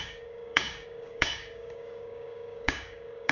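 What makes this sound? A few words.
hammer on anvil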